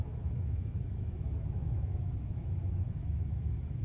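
A steady low rumble of background noise, with no other distinct sound.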